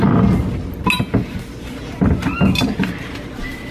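A glass vase is being wiped with a paper towel: a rubbing sound at first, then a sharp, ringing glass clink about a second in and a few lighter glass knocks.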